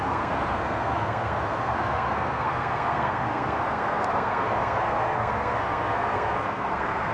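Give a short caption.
A Honda CR-V's 2.4-litre four-cylinder engine idling as a steady low hum under an even outdoor hiss that does not change.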